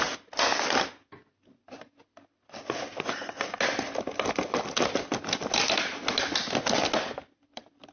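Clear plastic blister packaging crinkling and crackling as it is handled and pulled apart to free a figure, with sharp clicks of the stiff plastic. Two short bursts come first, then a pause of about a second and a half, then a longer stretch of crackling.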